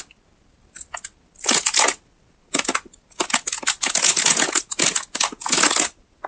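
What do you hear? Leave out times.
A cereal bar's plastic wrapper crinkling in repeated bursts as gloved hands pick it up and turn it over, with short silent gaps between the bursts.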